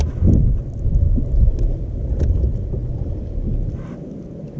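Wind buffeting the microphone, a loud, uneven low rumble, with a few light clicks and knocks over it.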